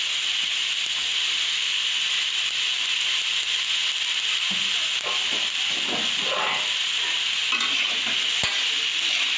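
Chopped bottle gourd frying in hot oil and spice paste in a metal kadai, a steady sizzle, with a spatula scraping and stirring through the pieces in the middle. One sharp knock near the end.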